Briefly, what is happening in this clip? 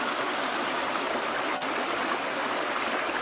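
Shallow rocky stream running steadily, water rushing and splashing over stones.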